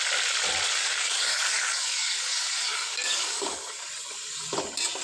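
Yogurt-marinated chicken pieces sizzling in hot oil in a karahi. The sizzle is strongest for the first couple of seconds and then dies down. From about three seconds in, a spoon stirs the chicken and knocks and scrapes against the pan a few times.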